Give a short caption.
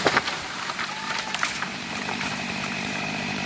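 Stihl chainsaw running at full throttle, boring into the trunk and running out the back cut in felling a dead tree.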